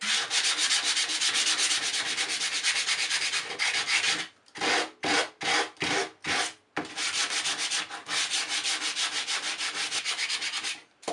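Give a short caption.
Hand-sanding the blade of a plum-wood letter opener with a sandpaper block, in quick back-and-forth rubbing strokes.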